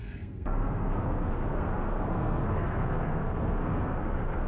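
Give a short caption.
Small car driving through deep floodwater, heard first as an even rumble.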